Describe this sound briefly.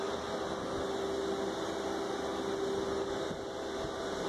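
Wet/dry shop vacuums running steadily while sucking up floodwater.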